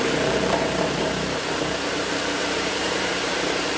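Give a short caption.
Electric jigsaw running continuously as its blade cuts through a clear acrylic sheet. The motor sound is steady and loud.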